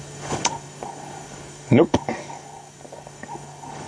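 Mostly quiet pause with a faint steady low hum, a single sharp click about half a second in, and a man saying 'Nope' about two seconds in.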